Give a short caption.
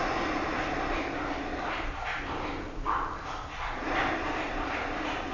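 Audible breathing in a steady rhythm.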